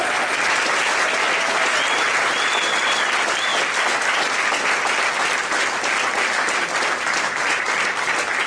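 Crowd applauding steadily, with a few cheers rising above the clapping about two to three seconds in.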